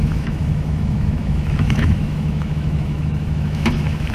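Small boat's outboard motor running steadily at low speed with a low hum, and some wind on the microphone. A couple of faint ticks come through near the middle and end.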